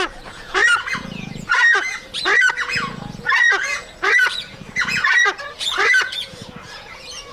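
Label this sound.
macaw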